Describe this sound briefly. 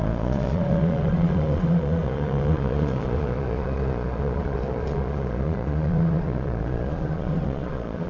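Scania Citywide city bus heard from inside the passenger cabin on the move: a steady diesel engine and drivetrain hum.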